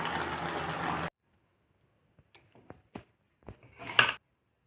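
Curry simmering in a wok, a steady bubbling hiss that cuts off abruptly about a second in. After that, a few faint clicks and one brief louder knock near the end.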